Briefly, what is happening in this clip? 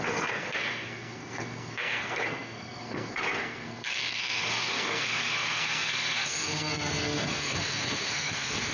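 A few sharp knocks.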